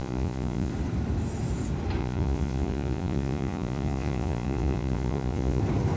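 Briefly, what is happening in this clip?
Keihan 700 series two-car tram running along street track, a steady low rumble of its wheels on the rails and running gear as it approaches and passes close by.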